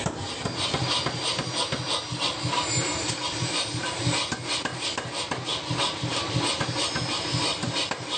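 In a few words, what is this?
power hammer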